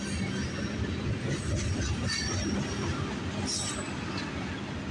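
Freight train cars rolling past on the rails: a steady rumble, with brief high-pitched wheel squeals in the first half and again near the end.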